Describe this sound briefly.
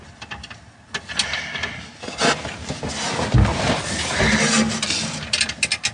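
Hands and a tool working inside a metal center console box at its mounting screws.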